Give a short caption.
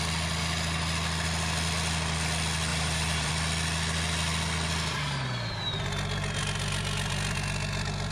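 International Harvester 1420 combine's straight-piped diesel engine with an aftermarket turbo, running steadily.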